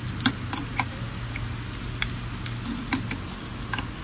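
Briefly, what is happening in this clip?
Plastic clicks and rattles of the engine-computer (ECU) wiring connectors being handled: a few sharp clicks spread out.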